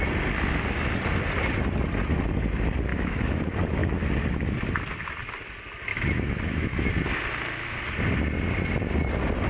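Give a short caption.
Motor scooter being ridden along a rough dirt track, its engine running under heavy wind buffeting on the microphone.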